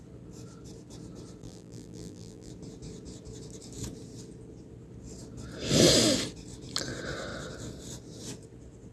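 Graphite pencil scratching across paper in many short strokes, sketching rows of scalloped feathers. One brief, louder rush of noise about six seconds in.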